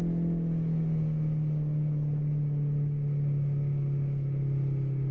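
Honda Integra's engine heard from inside the cabin while driving, a loud steady note whose pitch slowly falls as the revs drop. It cuts off suddenly near the end.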